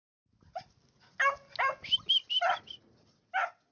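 Puppies barking and yipping: a quick run of about seven short, high-pitched calls, bunched together in the middle and ending with a single yip near the end.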